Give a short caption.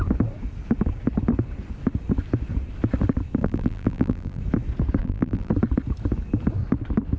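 Mountain bike descending a bumpy dirt singletrack at speed: wind buffeting the microphone and a constant rumble of tyres on dirt, with quick rattles and knocks from the bike over every bump.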